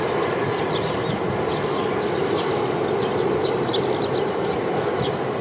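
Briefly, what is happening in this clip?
Small birds chirping again and again, with short, quick notes, over a steady distant hum of open-country background noise.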